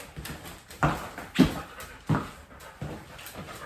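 A dog and a person moving across a tile floor: soft steps and scuffs, with three clearer knocks about one second, one and a half seconds and just over two seconds in.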